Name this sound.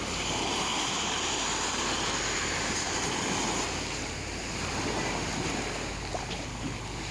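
ocean waves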